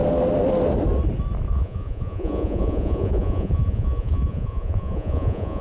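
Wind buffeting the microphone in flight, with a paragliding variometer beeping faintly behind it, about four short beeps a second, the pitch edging up and down. The steady beeping is the vario's signal that the glider is climbing in lift.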